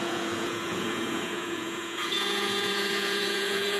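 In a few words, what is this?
CNC router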